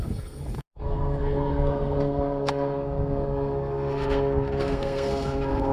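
The kayak's motor running steadily on a low setting, a continuous hum with a clear, even pitch. It comes in after a brief break about half a second in.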